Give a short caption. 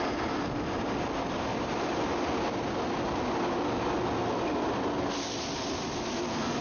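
Toei Shinjuku Line 10-300 series electric train pulling into an underground station and braking to a stop: a steady loud rumble of wheels on rails.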